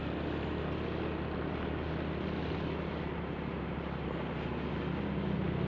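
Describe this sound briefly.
Motorcycle engine running steadily while riding, with wind and road noise on the microphone.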